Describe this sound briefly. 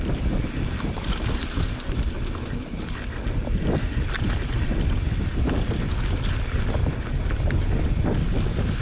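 Wind buffeting the microphone during a fast mountain-bike descent, with tyres rumbling over dirt and frequent clatter from the bike over bumps.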